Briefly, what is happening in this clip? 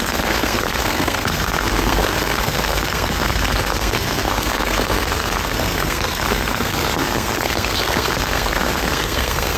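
Heavy rain falling steadily: a dense hiss of drops with many separate little drip ticks.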